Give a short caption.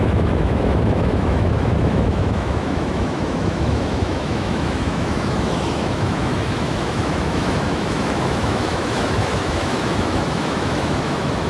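Ocean surf washing steadily on a sandy beach.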